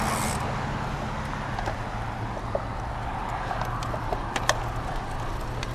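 Wind noise on the camera microphone as the bicycle rolls along, with the low hum of a pickup truck's engine pulling away ahead. A few light clicks come about four to five seconds in.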